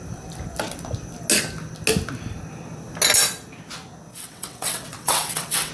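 A metal utensil clinking against a stainless-steel soup pot in a string of irregular knocks. The loudest comes about halfway through, and a quick cluster follows later on.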